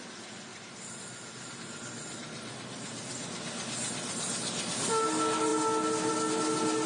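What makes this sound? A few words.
diesel locomotive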